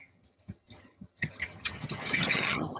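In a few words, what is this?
computer keyboard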